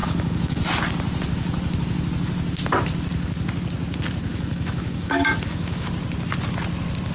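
Open wood campfire crackling, with a few sharp, widely spaced pops over a steady low background; the loudest pop comes about five seconds in.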